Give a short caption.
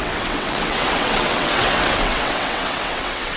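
Surf washing onto a sandy beach, with wind rumbling on the microphone.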